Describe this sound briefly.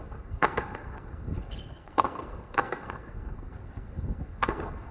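Frontenis rally.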